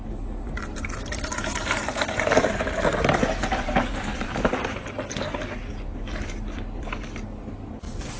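Juice pouring through a silicone funnel into a plastic bottle, splashing loudest in the middle of the fill, then thinning to a trickle and scattered drips as the bottle fills to the neck.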